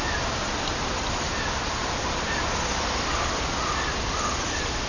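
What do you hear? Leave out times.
A bird giving a short series of low coos: a first note that rises.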